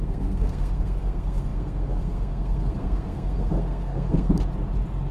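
Steady engine and road rumble heard inside a semi-truck cab cruising at highway speed, around 65 mph.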